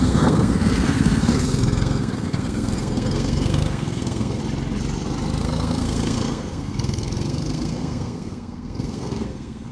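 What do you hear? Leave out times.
Predator 6.5 hp single-cylinder engine on a drift trike running and revving as the trike drives along the street, growing louder and fading as it comes near and moves away.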